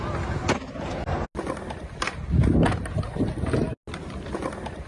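Skateboard on concrete: about five sharp clacks of the board popping and landing, with the low rumble of its wheels rolling in between. The sound cuts out abruptly twice where one short clip gives way to the next.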